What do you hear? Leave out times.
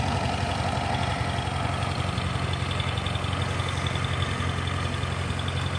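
Old tractor engine running steadily, a low even hum.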